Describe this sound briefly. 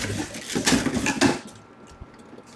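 Handling noise at a desk.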